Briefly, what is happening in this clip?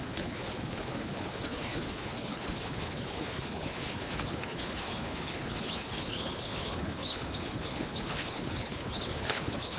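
Insects chirping and trilling continuously in a high register over a steady low outdoor noise, with scattered light clicks.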